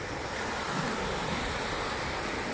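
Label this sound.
ocean waves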